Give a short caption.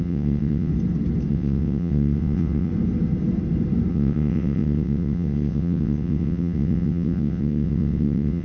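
Airliner cabin noise heard from a window seat: the jet engines and airflow make a steady low rumble as the plane moves slowly on the runway.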